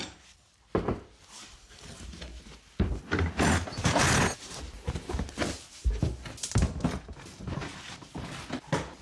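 Workshop handling noise from clamping and bending a large polypropylene sheet: irregular thunks and knocks of bar clamps, straightedge and a tool case, with the plastic sheet rubbing and flexing. The loudest stretch comes about two and a half to four and a half seconds in.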